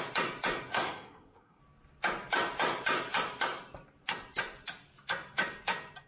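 Hammer tapping a steel punch to drive a pin out of a tractor's clutch linkage: quick ringing metal-on-metal taps, about five a second, in four runs with short pauses between.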